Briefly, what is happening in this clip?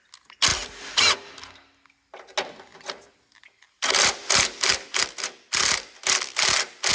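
Cordless impact wrench hammering off old grille bolts in short bursts: two separate bursts.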